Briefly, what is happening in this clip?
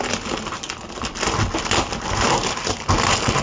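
Plastic shrink-wrap on a trading-card starter pack crinkling and crackling as a hand works at it, with several sharp crackles.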